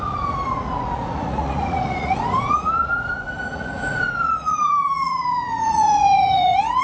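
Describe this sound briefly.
Ambulance siren wailing.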